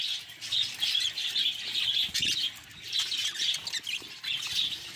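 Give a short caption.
A flock of budgerigars chattering and chirping continuously, with wing flutters and small clicks as they jostle over their food.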